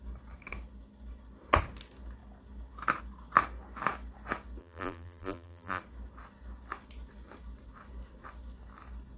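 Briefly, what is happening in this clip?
Close-up crunching of a lump of white edible clay being bitten and chewed.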